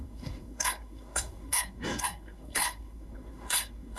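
Squeaker in a plush sloth chew toy squeaking as a dog chews it: about seven short, high squeaks at uneven intervals.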